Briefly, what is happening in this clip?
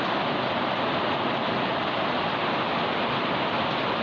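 Heavy rain pouring down steadily onto wet concrete paving and large garden leaves.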